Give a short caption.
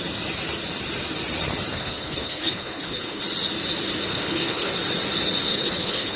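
Pégas fine-cut band saw sawing a thin slice off a block of wood: a steady high hiss of the fine blade in the wood.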